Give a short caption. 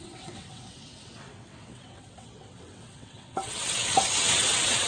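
Mustard seeds, curry leaves and chillies sizzling in hot oil for a tempering. It breaks off briefly.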